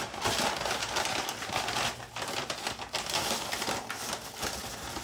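Brown paper bag rustling and crinkling as it is shaken with fish fillets and breading inside, in quick irregular crackles that are loudest in the first second and ease off toward the end as the bag is opened.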